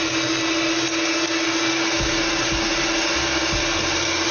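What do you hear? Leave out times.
Electric hand mixer beating eggs and caster sugar in a glass bowl: a loud, steady motor whine with the beaters whirring through the batter.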